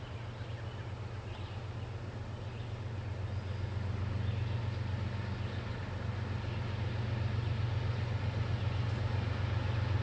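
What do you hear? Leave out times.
Freight train led by a Norfolk Southern GE ES40DC diesel locomotive approaching, its engine a low steady drone growing steadily louder.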